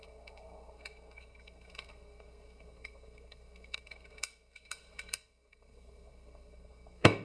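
Homemade HHO electrolysis cell fizzing, with scattered small clicks and a quick run of sharper clicks. Near the end comes a single loud, sharp pop with a short ring: the heap of hydrogen-oxygen gas bubbles on the bubbler jar catching fire and going off.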